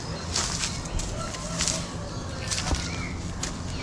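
Footsteps crunching through dry leaf litter and brushing past undergrowth, with a few sharp rustles, while small birds give faint short chirps.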